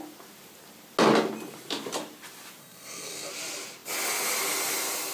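Close-up breathing and mouth sounds of a person drinking and swallowing, with a sudden sharp sound a little over half a second in and a few smaller mouth noises after it. A long, noisy breath out fills the second half.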